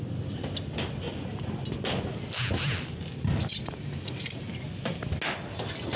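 Irregular knocks and dull thuds on sheet-metal roofing, like footsteps and handling on the roof panels. They come mostly from about one and a half seconds in onward, with the loudest near the middle and near the end.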